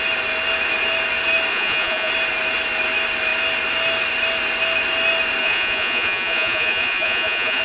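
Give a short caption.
Handheld forced-air plastic welder running steadily while welding a polyethylene patch panel onto a kayak hull: its blower gives a steady whine over an even rush of hot air.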